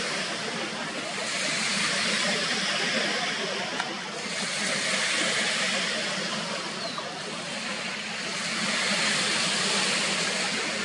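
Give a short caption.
Summer insect chorus.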